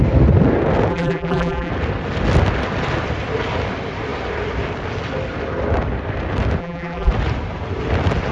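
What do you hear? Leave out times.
NASCAR Craftsman race trucks' V8 engines running at the speedway, a loud, continuous rush of engine noise, with wind buffeting the microphone.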